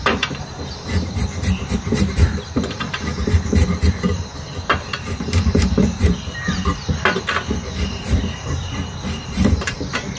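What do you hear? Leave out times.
Skin of firm green ambarella being shaved off against a fixed curved iron blade: a rapid, irregular run of small crisp scraping and slicing clicks.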